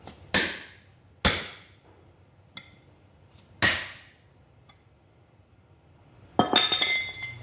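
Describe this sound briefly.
Hammer striking the steel rim and lock ring of a truck wheel: about seven sharp metallic clangs at uneven intervals, each ringing briefly.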